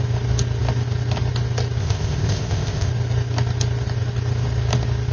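Number dials of a Masterlock 651 brass combination padlock being turned step by step with a knife blade pressed against them, giving faint irregular clicks while the blade is felt for a notch. A steady low hum runs underneath.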